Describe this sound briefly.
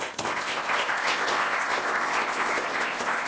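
Audience applauding, many hands clapping together.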